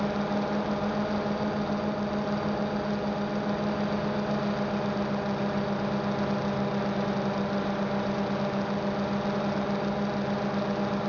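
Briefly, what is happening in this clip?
DJI Phantom 2 quadcopter's motors and propellers buzzing steadily in flight, heard from the action camera mounted on the drone.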